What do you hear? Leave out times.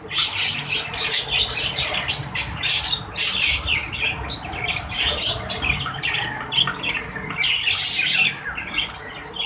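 Several exhibition budgerigars chattering and warbling continuously, a dense run of quick chirps and short squawks.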